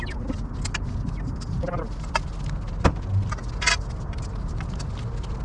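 Painted galvanized steel carport pipes clinking and knocking as they are handled and slid together into roof ribs: about six sharp metallic clanks, the loudest about two and a half seconds in, one ringing on briefly about three and a half seconds in.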